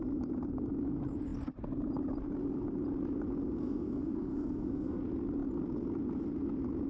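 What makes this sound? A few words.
bicycle ride noise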